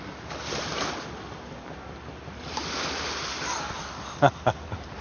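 Steady wash of surf and wind. Two sharp knocks come in quick succession near the end.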